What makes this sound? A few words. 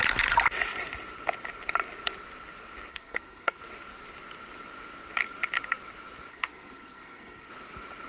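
water splashing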